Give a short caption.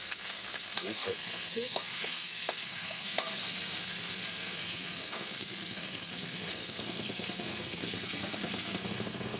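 Crispy pork sizzling steadily in a hot pan while being stir-fried, with occasional sharp clicks of a spatula against the metal.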